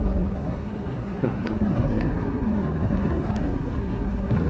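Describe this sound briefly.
Road noise of a car heard from inside the cabin on a wet road: a steady low rumble of engine and tyres, with scattered ticks of raindrops on the windshield.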